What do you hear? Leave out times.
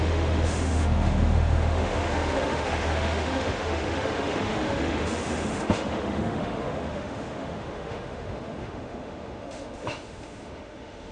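Pacer diesel railbus passing close by on the adjacent track.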